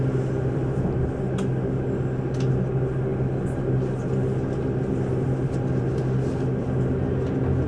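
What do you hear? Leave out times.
Inside a Keihan 8000 series electric train pulling out of a station.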